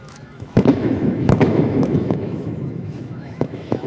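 Two loud, sharp cracks of a wooden wushu staff (gun) slammed down on the competition floor as the athlete lands from a leap, the first about three quarters of a second in and the second about half a second later. Both echo around a large arena, and two fainter strikes follow near the end.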